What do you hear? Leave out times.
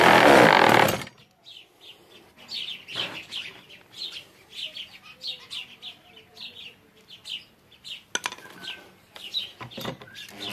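Bare two-stroke chainsaw engine running.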